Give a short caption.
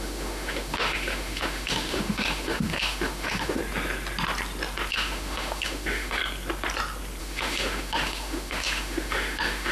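A person chewing mouthfuls of rice with stir-fried chicken and vegetables close to the microphone: wet, irregular mouth sounds with many short, sharp clicks and smacks.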